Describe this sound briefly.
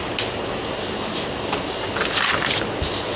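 Sheets of paper rustling as pages are lifted and turned over on a clipboard. The rustle comes in short bursts.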